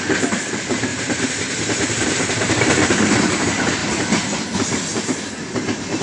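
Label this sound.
freight train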